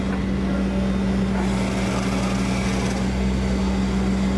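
Excavator's engine running steadily, with a constant droning hum, as it works a tiltrotator and grab.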